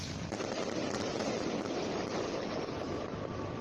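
Sky rockets going off overhead. A sudden burst comes about half a second in, with a quick run of sharp cracks for about a second, then a rushing noise that dies away.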